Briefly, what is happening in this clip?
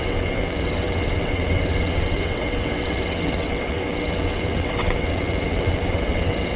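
A frog calling at night.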